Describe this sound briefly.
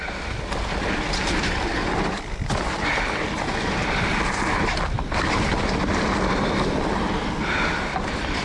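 Riding noise from a Specialized Turbo Levo electric mountain bike descending a wet, muddy trail. Wind buffets the chest-mounted action camera's microphone over the rush of tyres on dirt and gravel.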